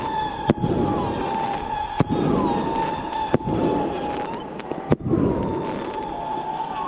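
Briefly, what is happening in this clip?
Fireworks rockets launching and bursting.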